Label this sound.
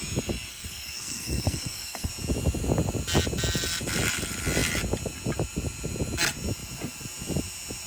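power tool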